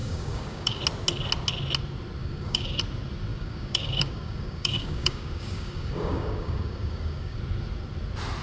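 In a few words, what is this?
robot gripper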